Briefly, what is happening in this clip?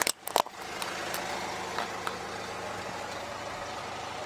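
Car engine idling while a tyre rolls over plastic toys, which crack and crunch in several bursts of snapping.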